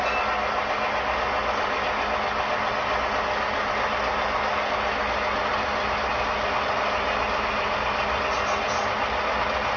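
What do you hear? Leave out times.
Model freight train running past on the layout: a steady mechanical rumble of the locomotive and rolling cars.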